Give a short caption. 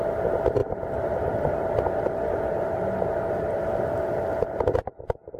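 Muffled underwater sound picked up by a submerged camera: a steady droning hum over water noise, of the kind a distant boat engine carries through the sea.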